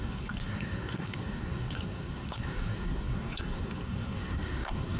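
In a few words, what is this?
gold pan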